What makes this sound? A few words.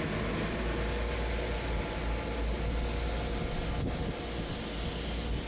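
diesel train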